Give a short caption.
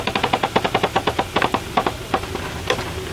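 Camera mount being adjusted.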